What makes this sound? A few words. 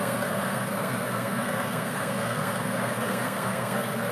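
lottery machine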